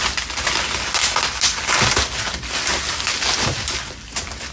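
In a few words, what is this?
plastic packaging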